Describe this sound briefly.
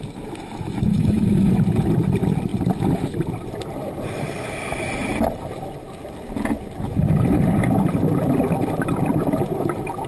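A scuba diver breathing through a regulator, heard underwater.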